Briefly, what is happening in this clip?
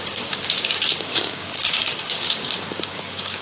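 Small, sturdy plastic snack sachet crinkling and crackling as a toddler's hands twist and pull at it, trying to tear it open; the packet resists tearing.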